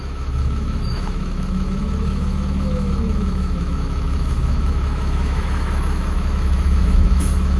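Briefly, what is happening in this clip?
Trident double-decker bus with Optare Olympus body, heard from inside on the lower deck: the engine and drivetrain rumble steadily.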